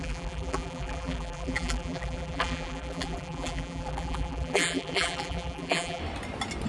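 A woman in a choking coughing attack: a run of four sharp, loud coughs starting about four and a half seconds in, after a couple of faint ones earlier.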